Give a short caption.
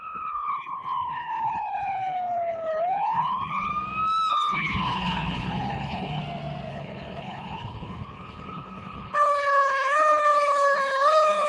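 Fire apparatus sirens wailing.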